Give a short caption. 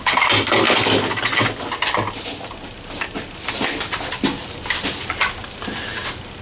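Handling noises as a handheld fish scale's hook is worked into a bowfin's mouth on a table and the fish is lifted.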